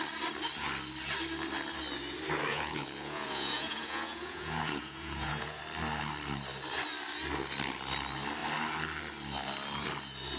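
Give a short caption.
Align T-Rex 600E electric RC helicopter flying stunts: its electric motor and rotor give a continuous whine that rises and falls in pitch as it manoeuvres.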